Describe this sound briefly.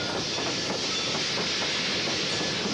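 A train running on rails: steady rumble and wheel clatter.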